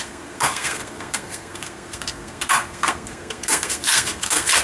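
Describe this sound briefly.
Knife cutting and trimming the husk of a young green Nam-Hom coconut.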